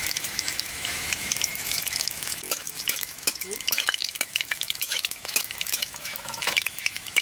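Nigella seeds (black cumin) and dried red chillies sizzling in hot oil in a metal pan while a spatula stirs and scrapes against the pan: tempering the spices at the start of a curry. A steady hiss of frying with frequent clicks and scrapes of the spatula, more of them in the second half.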